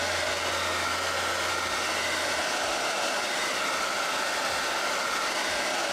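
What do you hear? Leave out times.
Electric heat gun blowing hot air in a steady rush over a pine board, heating wood-burning gel paste so that it scorches into the wood.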